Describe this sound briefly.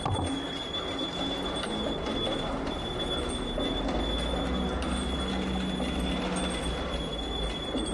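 Metal grinding and scraping from the machinery of a self-demolishing kinetic sculpture (circular saw blade, ring gear, rods on a wooden base), over a steady high-pitched squeal.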